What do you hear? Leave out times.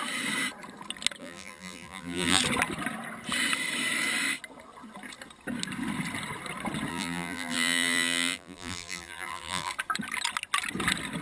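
Scuba diver breathing underwater through a regulator.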